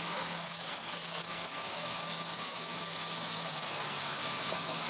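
Insects chirring in a steady, high-pitched chorus.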